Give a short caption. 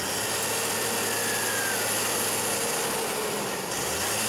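Deutz-Fahr Agrotron tractor's diesel engine running hard.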